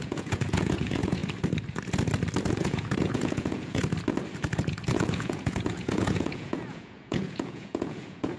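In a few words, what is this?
fireworks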